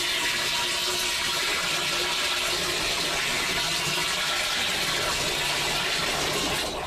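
Tap water poured from a bucket in a steady stream into a large white plastic fermentation tank, splashing into the open neck; the pour stops about six and a half seconds in.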